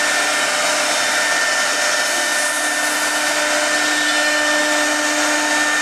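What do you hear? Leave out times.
Multi-spindle CNC wood carving router cutting a wave pattern into a board.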